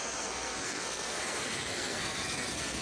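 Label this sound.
ocean surf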